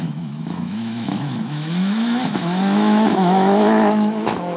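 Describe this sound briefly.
Rally car engine at full throttle as the car approaches and passes close by.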